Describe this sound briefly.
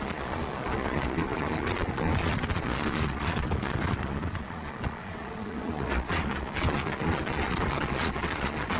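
Four outboard motors running as a fishing boat travels at speed.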